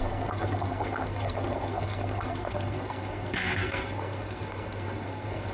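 Thick beef goulash simmering in a stainless steel pot, with bubbles popping in quick succession. A single loud clunk comes a little past halfway, as the pot is handled on the counter, and the popping is fainter after it.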